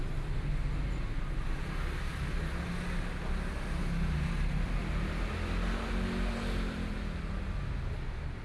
Nong'an St., Taipei City - walking in the Street
walking in the Street, Traffic Sound
Zhongshan District, Taipei City, Taiwan